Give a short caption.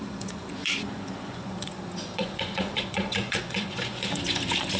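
Wire whisk beating a runny batter in a mixing bowl.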